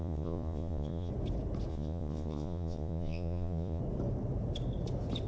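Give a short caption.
A singles rally on a hard tennis court: scattered sharp racket-on-ball hits and brief shoe squeaks, over a loud, steady low rumble.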